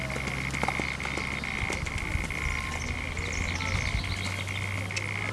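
A steady high-pitched trill, with a few faint hoof thuds from a horse cantering over a dirt arena.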